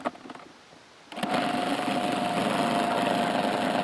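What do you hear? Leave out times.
A few clicks and knocks as the food processor's lid and pusher are handled.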